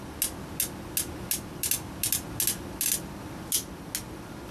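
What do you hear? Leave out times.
Ruger New Model Single Six revolver's cylinder clicking as it is turned by hand with the .22 Magnum cylinder just fitted.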